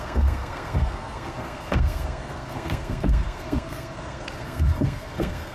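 Irregular dull thumps and knocks of wolfdogs' paws on a plywood doghouse roof as they play and jostle, about seven in all, the loudest about two and three and a half seconds in.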